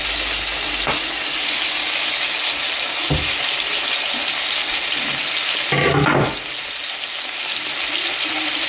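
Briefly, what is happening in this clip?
Red and yellow bell pepper strips sizzling as they fry in oil in a pan, turned by a spatula and tongs, with occasional knocks of the utensils on the pan.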